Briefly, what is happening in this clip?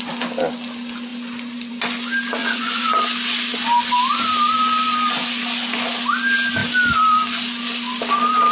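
Chopped aromatics, lemongrass and chilli flakes sizzling in oil in a nonstick frying pan, stirred and scraped now and then with a wooden spatula. A steady low hum runs underneath.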